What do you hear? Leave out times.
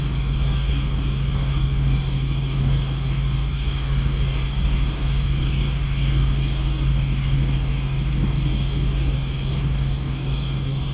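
Helicopter in cruising flight heard from inside the cabin: the loud, steady drone of its engine and rotor, with a deep constant hum over a rumble and a rushing hiss.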